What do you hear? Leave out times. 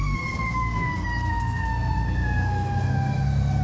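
A fire truck's mechanical siren winding down.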